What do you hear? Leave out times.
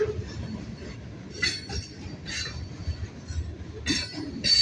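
Freight train's covered hopper and tank cars rolling past close by, with a steady rumble of wheels on rail.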